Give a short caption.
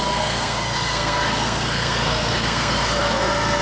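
Lucas Mill swing-blade portable sawmill cutting along a log: its petrol engine runs at a steady speed while the circular blade saws through the wood, a loud, unbroken sound with a faint steady whine in it.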